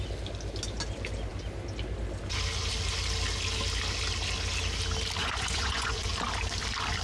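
After a few faint clicks, water starts pouring from a steel vessel into a steel bowl of cut radish and potato pieces about two and a half seconds in. Near the end a hand swishes and rubs the pieces in the water, making louder splashes.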